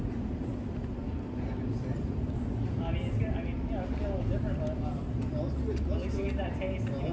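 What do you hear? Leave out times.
Outdoor ambience: a steady low rumble and hum, with indistinct voices talking in the background.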